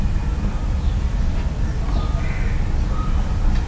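Steady low background rumble of a room, with a faint short call about two seconds in.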